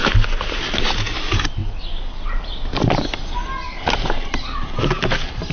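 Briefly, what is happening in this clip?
Hands working raw fish pieces through flour in a plastic tub, dredging them for frying: rustling.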